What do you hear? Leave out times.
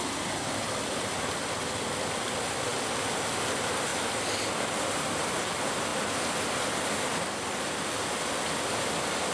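Steady low hum under a rushing noise.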